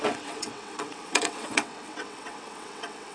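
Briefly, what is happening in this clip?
5.25-inch Apple II floppy disk drive booting a disk: the drive mechanism runs with irregular clicks and ticks of the read head stepping. It is the normal sound of a working Apple II drive.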